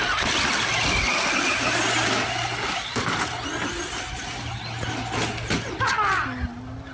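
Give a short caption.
Radio-controlled cars racing on a dirt track.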